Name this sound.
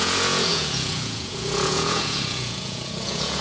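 scooter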